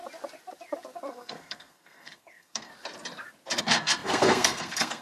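Rooster clucking in short, soft notes, then about three and a half seconds in a loud burst of rapid scratching and rattling lasting about a second and a half as it rakes and flings the litter in its coop.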